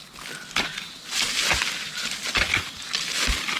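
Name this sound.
hoe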